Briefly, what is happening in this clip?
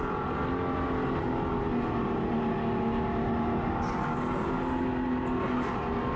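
Go-kart's piped-in engine sound played from a speaker behind the seat, a steady pitched drone whose pitch rises and falls with the throttle.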